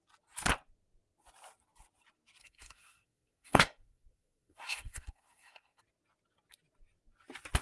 Sound effects > Objects / House appliances
Picking up and dropping a small sketchbook on a countertop multiple times.